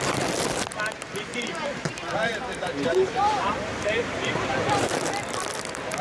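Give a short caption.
Players and spectators calling out and shouting across an outdoor football pitch.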